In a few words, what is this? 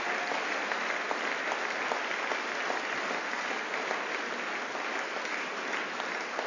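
applause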